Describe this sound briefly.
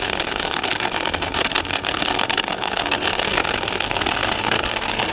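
Racing kart engine running at low, gently rising and falling revs on a slow in-lap, with a steady rush of noise underneath, as heard from a camera mounted on the kart.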